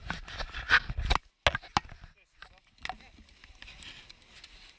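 Handling noise on a body-worn action camera: jacket fabric and a gloved hand holding a ski pole rub and knock against the camera and its microphone, making irregular sharp clicks over a low rumble, with a brief cut-out about one and a half seconds in.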